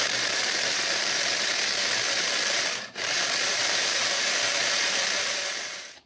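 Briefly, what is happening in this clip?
Electric mini chopper running to grind cookies into crumbs.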